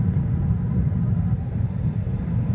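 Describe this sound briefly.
Steady low cabin rumble of an Airbus A380 descending on approach, heard from a window seat over the wing: engine and airflow noise with the flaps extended.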